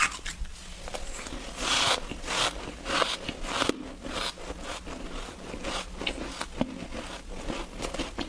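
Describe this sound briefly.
Close-miked biting and chewing of soft, fluffy shaved 'cotton' ice: a steady run of soft crunches.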